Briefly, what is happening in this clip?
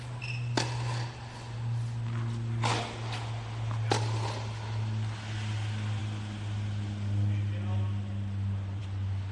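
Tennis ball struck by rackets in a short rally.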